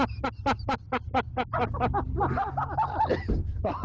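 A person laughing hard in rapid breathy bursts, about seven a second, with squealing voiced stretches between them.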